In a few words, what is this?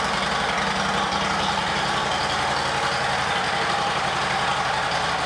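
motorcycle engine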